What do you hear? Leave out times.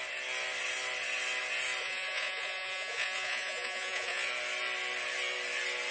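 Corded right angle grinder cutting into the steel of an old safe: a continuous grinding with the motor's steady whine.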